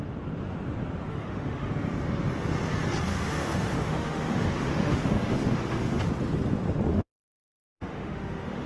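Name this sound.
vehicle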